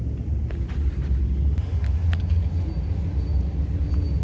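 A car engine idling: a steady low rumble, with a few light clicks in the first half.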